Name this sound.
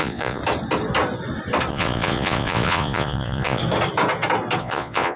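engine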